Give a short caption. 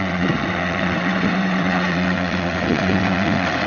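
Kubota combine harvester running, its engine and machinery making a loud, steady drone.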